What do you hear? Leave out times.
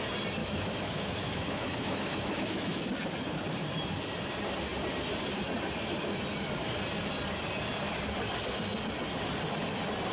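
Empty oil tank cars of a long freight train rolling past: the steady, unbroken noise of steel wheels running on the rails.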